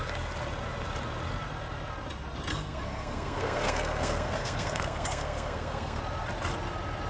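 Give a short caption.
Tractor engine running steadily under load while its rear disc plough churns soil and roots, with occasional short cracks and knocks.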